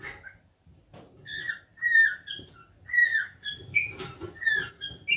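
A bird whistling a run of clear, short notes, many sliding downward, about two a second.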